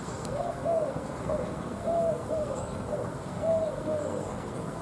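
A dove cooing: three short phrases of two or three soft coos each, about a second and a half apart.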